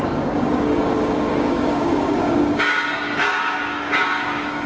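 Foam-splitting machine running with a steady hum. About three seconds in come three short ringing sounds, roughly half a second apart.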